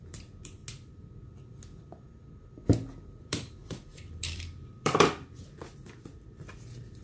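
Utility knife slitting the seal on a paperboard box, then the box being pulled open and handled: scattered clicks, scrapes and sharp snaps, the loudest about two and a half seconds in and again about four and a half seconds in.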